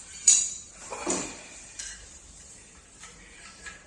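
Knocks and clatter of a wooden bed panel being handled and set against a tiled floor: a sharp knock about half a second in, a duller thud about a second in, then a few light clicks.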